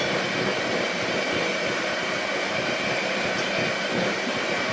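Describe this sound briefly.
Moulinex electric hand mixer running steadily, its twin beaters working dry flour into thick cake batter, with a steady high motor whine over the whirr.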